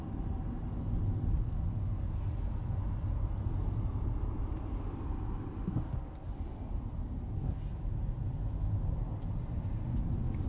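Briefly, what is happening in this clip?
Inside the cabin of a moving 2022 Mercedes-Benz C-Class with its 2.0-litre four-cylinder: steady low road and engine hum.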